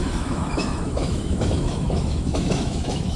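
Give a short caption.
Freight train of covered hopper cars rolling past, a steady rumble of steel wheels on rail broken by repeated clacks and clicks as the wheels pass over the track.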